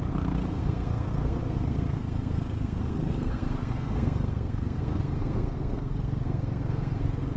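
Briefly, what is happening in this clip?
Royal Enfield Classic 500's single-cylinder engine running loudly through an aftermarket exhaust while riding.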